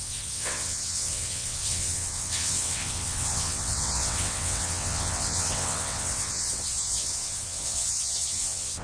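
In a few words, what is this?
watering can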